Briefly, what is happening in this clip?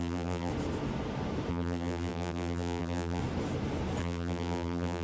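A cloth rag rubbing wet paint off a stretched canvas.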